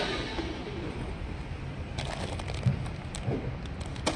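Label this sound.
horn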